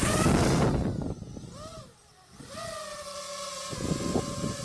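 Small quadcopter drone with standard propellers taking off. A loud rush of propeller noise comes first; the motor pitch wavers and dips briefly about two seconds in, then settles into a steady high buzzing whine as it flies.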